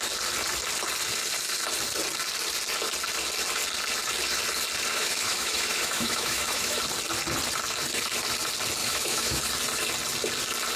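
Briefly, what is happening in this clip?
Beef steak sizzling as it sears in a hot pan: a steady frying hiss with scattered pops and crackles.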